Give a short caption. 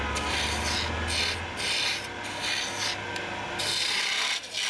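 Wood lathe turning a spindle while a hand-held turning tool cuts into the spinning wood.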